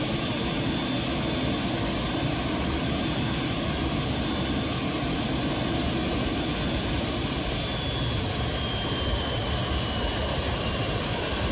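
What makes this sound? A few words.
jet engine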